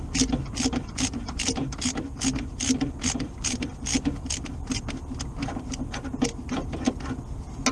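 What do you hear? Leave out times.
Hand ratchet clicking on a fastener.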